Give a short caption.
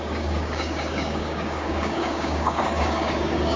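An approaching electric express train, a WAP-7 locomotive hauling LHB coaches, heard as a steady low rumble that grows gradually louder as it nears.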